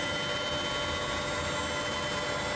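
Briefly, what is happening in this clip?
CNC router spindle cutting an aluminium plate: a steady whine made of several held tones over a rough cutting noise.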